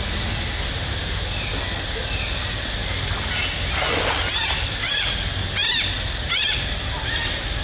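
Macaque screams: a run of about five short, high calls, each rising then falling in pitch, about half a second apart, starting around halfway through.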